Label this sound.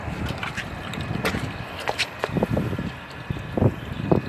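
wind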